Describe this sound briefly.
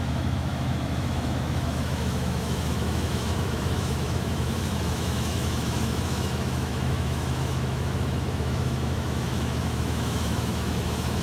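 Engines of a Terex RH170 mining front shovel running steadily under load as it digs and swings: a loud, even, low drone.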